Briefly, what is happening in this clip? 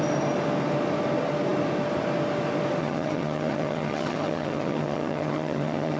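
Two-station BTA deep hole drilling machine running steadily: a constant mechanical hum with one held tone.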